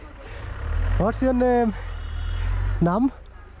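Short stretches of speech, one about a second in and a brief question near the end, over a steady low rumble.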